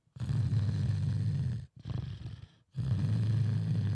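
Two long, rough, snore-like vocal noises, each about a second and a half with a short break between, loud and close on a handheld microphone.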